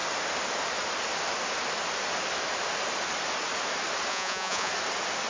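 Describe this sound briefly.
Fast, shallow river flowing over boulders: a steady, unbroken rush of water.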